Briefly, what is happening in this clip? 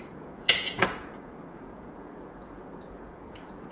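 Knife and fork cutting through an egg-and-bread toast on a ceramic plate: scattered clinks and short scrapes of the cutlery on the plate.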